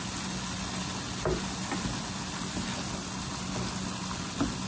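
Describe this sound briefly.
Ground beef, onion and tomato sizzling in a stainless steel pan as they are stirred with a wooden spoon.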